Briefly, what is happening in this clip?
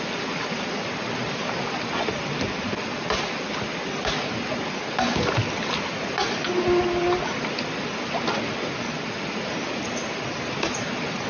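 Stream water running steadily, with sharp knocks now and then.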